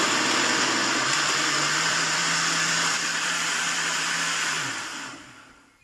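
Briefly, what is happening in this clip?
Countertop blender puréeing carrot chunks in water.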